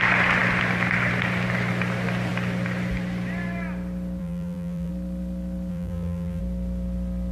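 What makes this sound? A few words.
applause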